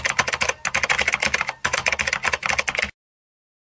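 Rapid computer keyboard typing, a quick run of keystrokes with a brief pause about halfway, stopping abruptly about three seconds in.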